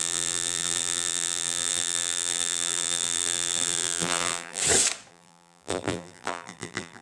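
Bosch cordless drill running at a steady speed as it bores a hole through a small metal bar, winding down about four seconds in, with one short second burst just after. Then a scatter of light clicks and taps as the metal is handled.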